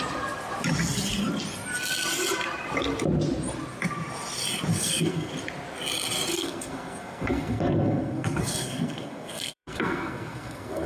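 Hand-cranked paper cutting machine being worked: its metal chain-and-sprocket drive and cutter linkage clank and scrape, a stroke about once a second.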